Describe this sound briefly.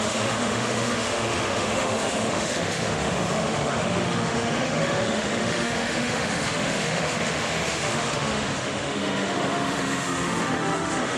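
A pack of historic Formula Vee racing cars with VW-based engines running hard together as the field passes, many engine notes overlapping into one steady, dense drone.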